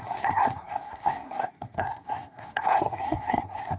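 Stone pestle (nora) rubbed back and forth on a sil grinding slab, grinding soaked chana dal into a coarse paste: repeated rasping strokes with sharp clicks a few times a second.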